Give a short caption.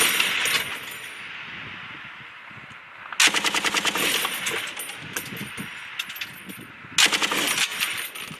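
M240-series belt-fed machine gun firing three bursts in rapid, even succession.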